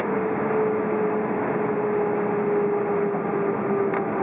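Cabin noise of an Airbus A320 taxiing: a steady drone of the engines and airflow, with a whine that sinks slightly in pitch.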